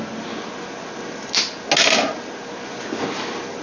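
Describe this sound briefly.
Small tool-handling sounds on a tabletop: a single sharp click, a brief rustle.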